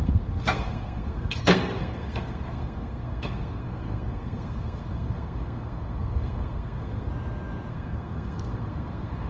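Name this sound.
motorcycle engine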